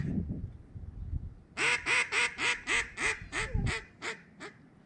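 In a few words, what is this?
duck call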